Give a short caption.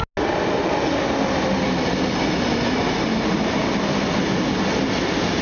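Electric train hauled by an SNCB electric locomotive running past close by: steady rolling rumble and rail noise.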